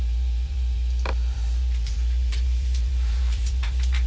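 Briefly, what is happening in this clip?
Steady low electrical hum under the recording, with a few sparse soft clicks.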